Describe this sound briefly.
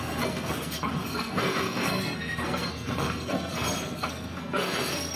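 Excavator working at demolition: its diesel engine running steadily under irregular metallic clanking, knocks and occasional squeals from the machine and the breaking structure.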